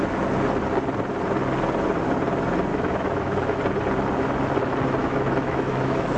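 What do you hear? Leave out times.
Steady, loud engine drone with several low pitches held level together.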